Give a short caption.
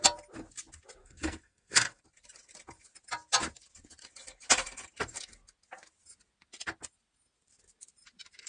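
Irregular metallic clicks, clinks and scrapes as an industrial sewing machine's clutch motor and its bracket, bolts and pulley are handled and fitted into place.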